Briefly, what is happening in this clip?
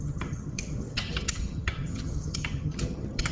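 Light, sharp clicks and taps of metal parts being handled as gloved hands settle a freshly ground crankshaft into new main bearing shells in a John Deere engine block. About a dozen clicks come at irregular intervals over a steady low background rumble.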